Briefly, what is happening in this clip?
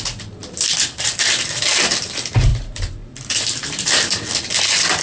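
Foil trading-card pack wrappers crinkling and tearing open in repeated bouts, with cards being handled, and a few soft thumps on the table in between.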